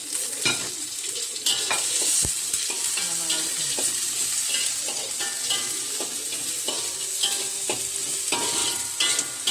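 Chopped onion, dried red chillies and curry leaves sizzling in hot oil in an iron kadai, with repeated scrapes and knocks of stirring against the pan. The sound stops abruptly near the end.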